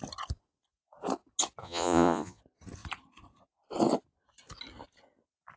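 A man eating noodles close to the microphone: irregular chewing and mouth noises, the loudest a longer noisy burst about one and a half seconds in.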